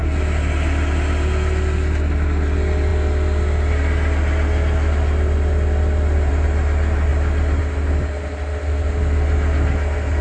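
Rollback tow truck's engine running with the PTO engaged to drive the bed hydraulics and winch while a car is let down the bed: a steady low drone with a faint higher whine, dipping briefly near the end.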